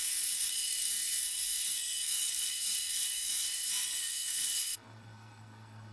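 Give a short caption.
Wire wheel brush spinning in a drill press, with a rusty brake caliper bleed screw held against it to scour off the rust: a harsh, high scratching over a steady whine.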